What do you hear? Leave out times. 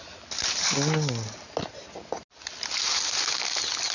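Handling noises: a sharp click, a short spoken word, another click.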